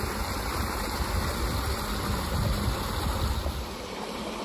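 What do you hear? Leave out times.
Steady rushing of a shallow stream flowing over stones.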